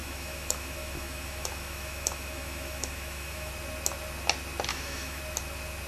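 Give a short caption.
Computer mouse clicking irregularly, a dozen or more sharp clicks as brush strokes are dragged out, over a steady low electrical hum.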